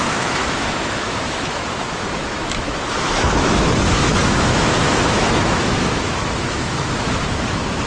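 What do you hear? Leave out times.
Ocean surf breaking and washing over shoreline rocks: a continuous rush of whitewater.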